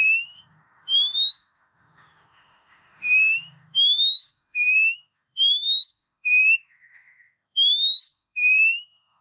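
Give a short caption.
Oriental magpie-robin singing: a run of short, clear whistled notes that each rise in pitch, repeated in phrases.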